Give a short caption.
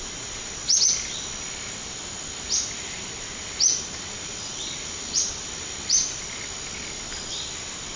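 Forest ambience: a steady high-pitched insect drone.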